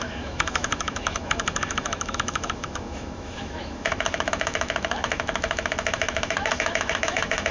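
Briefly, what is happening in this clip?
Typing on a Royal Kludge RK104 Plus mechanical keyboard with its stock keycaps: a fast clatter of keystrokes in runs.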